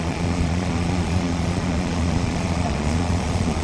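Cabin noise of a Bombardier CRJ900 on the runway: a steady rumble from its rear-mounted turbofan engines as the jet rolls, with a steady low hum that fades near the end.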